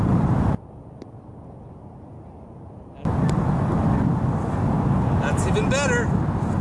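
Steady low outdoor rumble that drops out abruptly about half a second in and comes back about two and a half seconds later. A brief voice-like sound about five and a half seconds in.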